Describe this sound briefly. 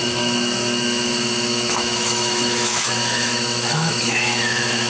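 Electric potter's wheel running with a steady hum while a leather-hard clay cup spins on the wheel head for trimming.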